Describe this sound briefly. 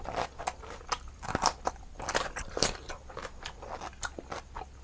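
Close-miked chewing of rice and mutton curry eaten by hand: wet mouth sounds and sharp clicks in an irregular run.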